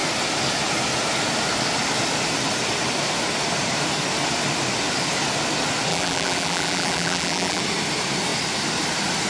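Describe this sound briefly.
Fast-flowing river rushing over rocks, a steady unbroken roar of water.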